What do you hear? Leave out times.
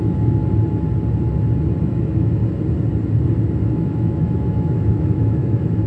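Boeing 777 turbofan engines at takeoff thrust, heard from inside the cabin: a loud, steady rumble with a steady whine during the takeoff roll and into the climb.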